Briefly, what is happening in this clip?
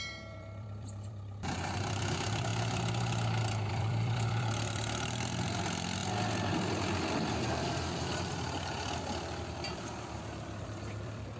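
Diesel engines of a Mahindra Arjun 555 tractor and a JCB backhoe loader running steadily.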